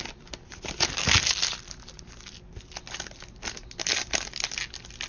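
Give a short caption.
Crinkling of shiny plastic trading-card pack wrappers as they are handled and opened by hand. The crinkling comes in irregular bursts with a few quieter stretches.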